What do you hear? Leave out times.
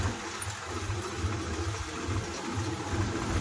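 Tractor's diesel engine running steadily as it drives along a road, heard from the driver's seat, with a low pulsing hum under a constant rushing noise.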